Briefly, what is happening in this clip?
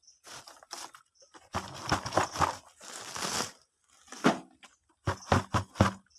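Lumps of charcoal being shifted and packed by hand in a plastic bucket: irregular clattering and crunching.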